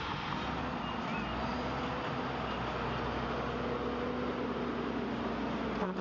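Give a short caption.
Tractor diesel engines running steadily.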